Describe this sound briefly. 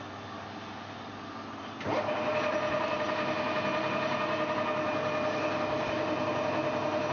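Metal lathe running while it machines an aluminium spacer.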